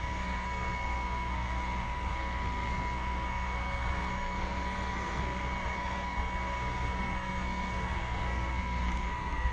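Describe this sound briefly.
Model airplane's motor and propeller heard from a camera on board: a steady high whine with small shifts in pitch, over wind rush.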